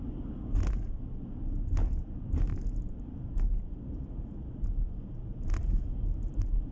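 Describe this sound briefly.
Car driving at steady road speed, heard from inside the cabin: a continuous low rumble of engine and tyres on the road, with scattered short clicks and knocks.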